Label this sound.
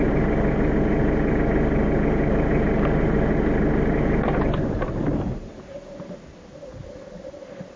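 truck engine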